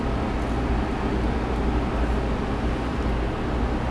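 Steady background noise: an even hiss with a low hum underneath, and no distinct clicks or knocks.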